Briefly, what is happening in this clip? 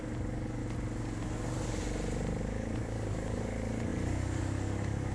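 Off-road vehicle engine running steadily as it drives along a rough dirt trail.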